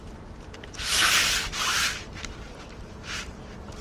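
A hand rubbing olive oil over a metal baking sheet: two rubbing strokes about a second in, then a fainter short one near the end.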